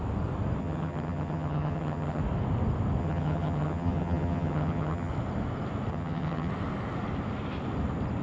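Steady low outdoor rumble of background ambience, with a faint thin high-pitched whine over it.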